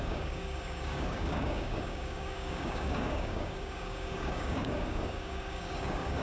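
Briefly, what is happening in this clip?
Mazak Integrex mill-turn shape-broaching a square hardy hole in a metal anvil.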